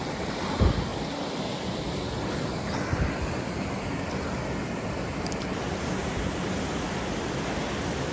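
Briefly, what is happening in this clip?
Waterfall and creek water rushing steadily, picked up close to the water's surface.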